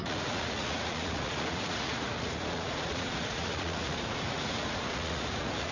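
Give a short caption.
Choppy, fast-current river water churning past a moving riverboat, with wind buffeting the microphone: a steady rushing noise with a low rumble.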